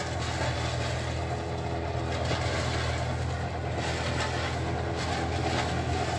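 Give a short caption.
Tractor diesel engine running steadily under load while the PTO-driven mobile shredder chops standing plant stalks, with an uneven crackling hiss of shredding over the engine's low hum.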